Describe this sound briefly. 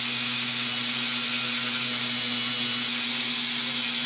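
Handheld rotary tool spinning a brass wire wheel against a bare die-cast zinc car body, running at a steady speed with an even motor whine. It is brushing tarnish (toning) off the zinc.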